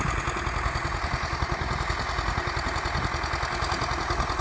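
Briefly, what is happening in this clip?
Tractor engine running steadily as it pulls a potato planter.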